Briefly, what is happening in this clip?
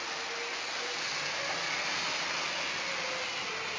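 Motorised LEGO Metroliner train's gear motor whirring and its wheels running on plastic track.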